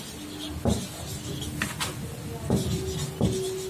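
Marker pen writing on a whiteboard, faint: light taps from the pen strokes about once a second, with a couple of brief thin squeaks.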